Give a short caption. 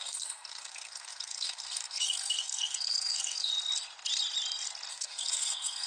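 Hand file rasping along the edge of a steel blade in repeated strokes, a scratchy high-pitched hiss that swells and dips with each stroke.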